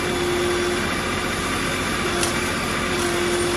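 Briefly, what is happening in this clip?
Diesel engine of an LS XR3135 compact tractor running steadily with a grapple loader on the front.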